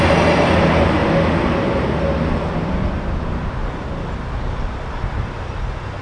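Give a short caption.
Narrowboat's diesel engine idling in a lock chamber under a steady rush of water draining out through the paddles as the lock empties; the rushing fades gradually.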